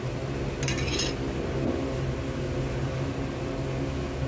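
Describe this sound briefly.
Warm water poured into a ceramic bowl.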